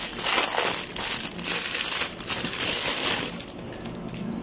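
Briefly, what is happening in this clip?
Clear plastic packaging bag crinkling and rustling in the hands as it is opened and a brown belt is pulled out.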